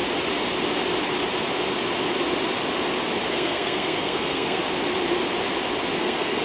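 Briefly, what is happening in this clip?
JR Freight EF510 electric locomotive moving slowly through a rail yard: a steady, even rumble and hum, with a thin, steady high whine over it.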